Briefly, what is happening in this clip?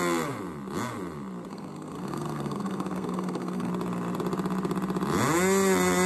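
Super Tiger Bluehead two-stroke glow engine on a model airplane running at high speed and throttled back to a low idle and up again several times.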